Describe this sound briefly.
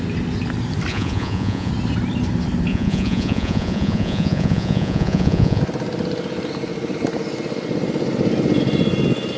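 A motor engine running.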